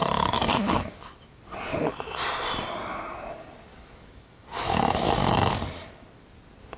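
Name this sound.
toilet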